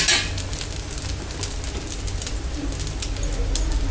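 Dosa sizzling faintly on a hot tawa, a steady crackle of small pops, with two sharp clatters at the very start.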